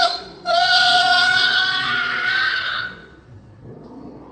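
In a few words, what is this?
laughter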